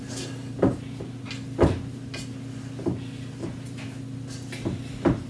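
Spatula stirring thick cookie dough in a stainless steel mixing bowl, giving a handful of irregular knocks and scrapes against the bowl over a low steady hum.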